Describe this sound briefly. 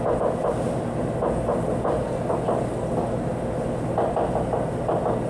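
Steady hum of kitchen machinery under irregular small clicks and taps as raw beef is threaded onto bamboo skewers over a metal tray.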